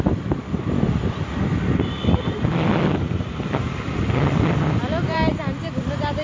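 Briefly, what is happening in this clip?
Motor scooter riding along a road: steady wind rush on the microphone over the engine, with voices talking at times.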